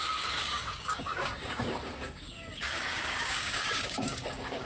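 Water poured from a dipper into a plastic basin of sweet potatoes, in two pours with a short pause about two seconds in, and a knock about four seconds in. Chickens cluck in the background.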